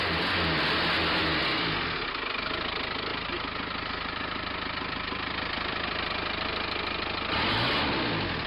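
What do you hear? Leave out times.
Turbocharged TDI diesel engine in a Rover P4 idling and being revved.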